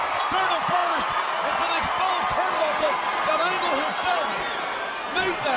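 Indistinct voices with no clear words, mixed with scattered short clicks.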